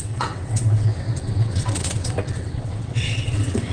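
A dried red chilli frying in hot oil in a non-stick pan, giving a few faint scattered pops and crackles over a low steady hum.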